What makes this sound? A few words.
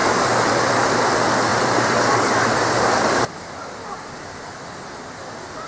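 stream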